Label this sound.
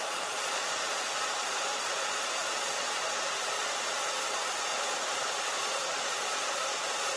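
hair dryer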